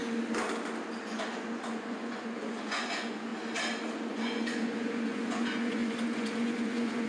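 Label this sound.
cooking pot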